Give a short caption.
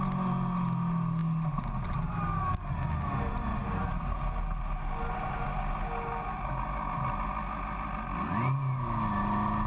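Yamaha FZX250 Zeal's 250 cc inline-four engine running on the move, picked up by a camera on the front fender. It holds a steady note.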